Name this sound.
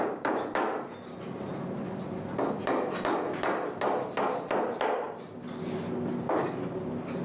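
hammer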